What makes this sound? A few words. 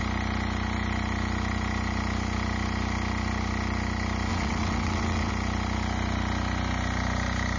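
diesel generator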